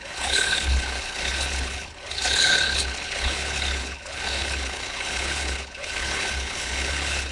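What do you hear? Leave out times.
Longarm quilting machine stitching, a faint steady mechanical chatter over a low hum that swells and eases unevenly as the machine is moved.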